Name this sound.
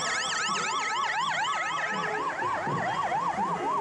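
siren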